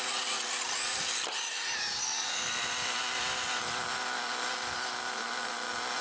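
Small .59 nitro engine of an HPI Savage XL 5.9 running steadily at standstill during break-in, with the whine of a small battery-powered RC car's electric motor as it drives off; the whine rises about one and a half seconds in.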